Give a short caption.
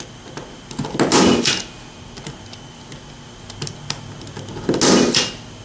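Impact punchdown tool snapping as it seats wires into the slots of a 110-style Cat5e keystone jack and cuts off the wire ends.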